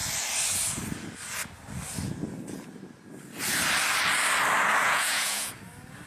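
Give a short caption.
Arctic Cat King Cat four-stroke turbo snowmobile engine revving up and down as the sled carves through deep powder.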